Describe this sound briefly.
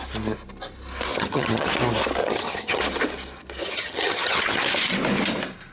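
Stiff brown paper rustling and crinkling as hands rummage through rolls and sheets of it on a metal shelf, in repeated bursts with small knocks and clinks mixed in.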